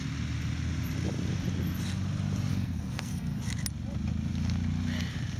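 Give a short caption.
Several quad bike (ATV) engines idling together in a steady, low running sound.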